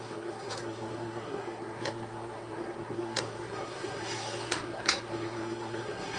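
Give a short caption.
One-handed bar clamps being set and squeezed onto a glued box: scattered sharp clicks.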